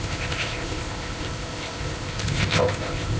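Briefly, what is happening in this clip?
Kitchen knife chopping cabbage on a wooden cutting board.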